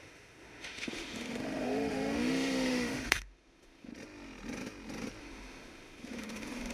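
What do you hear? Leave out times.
Off-road dirt bike engine running and revving up and down as it is ridden, its pitch rising and falling with the throttle.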